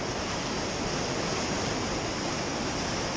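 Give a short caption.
Ocean surf breaking and washing over jetty rocks, a steady rush of waves.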